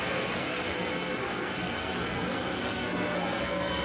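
Steady droning noise with a faint tick about once a second.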